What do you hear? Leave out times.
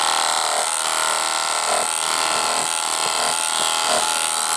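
Electric GROOMER.DK dog-grooming clipper buzzing steadily as it clips the hair on a miniature schnauzer's ear.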